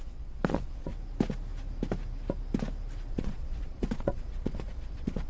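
Footsteps of two people walking together, sharp steps at slightly uneven spacing, about three a second, over a faint low room hum.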